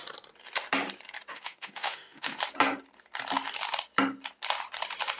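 Plastic layers of a YuXin Treasure Chest 3x3 puzzle cube clicking and clacking as they are turned quickly by hand, in an irregular run of short turns.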